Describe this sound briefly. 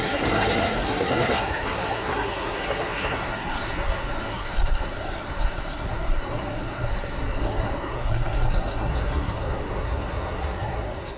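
Freight train rolling past, its wheels clicking over the rail joints with a squealing ring.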